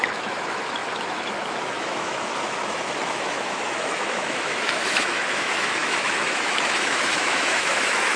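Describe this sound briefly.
Small stream of landfill runoff water rushing and trickling over rocks, growing steadily louder as the water pouring from a culvert pipe comes closer.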